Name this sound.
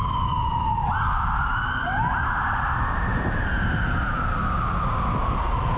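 siren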